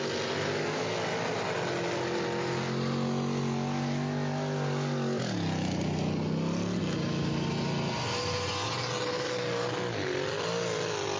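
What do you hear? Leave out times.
Mud-racing pickup truck's engine running hard at high revs, the pitch wavering as the truck drives the track.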